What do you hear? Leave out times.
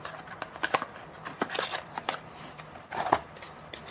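Small white cardboard box being handled and opened by hand: scattered light taps, scrapes and paper rustles.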